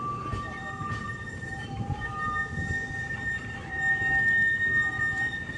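Narrow-gauge passenger coaches rolling slowly past with their wheels squealing: long, steady high-pitched squeals that shift to a higher note about a second in, over a low rumble of the running gear.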